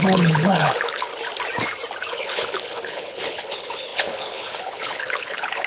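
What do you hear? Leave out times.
Shallow stream trickling faintly over stones, with small scattered water ticks.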